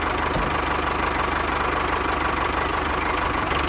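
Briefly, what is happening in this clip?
A motor running steadily with a low drone and a constant whine, like a small tractor engine at work.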